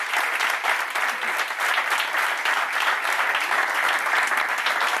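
Audience of several dozen people applauding steadily.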